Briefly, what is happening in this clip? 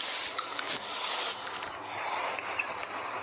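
ASMR sound track of rapid light clicks and taps.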